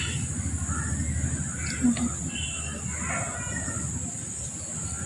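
A few faint, harsh crow caws, about a second apart, over a low rumble of wind or handling noise.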